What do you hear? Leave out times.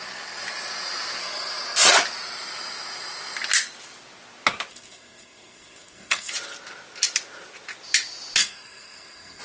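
Small crystals going off one at a time in sharp cracks, about a dozen of them, while a handheld gas torch hisses as it heats them.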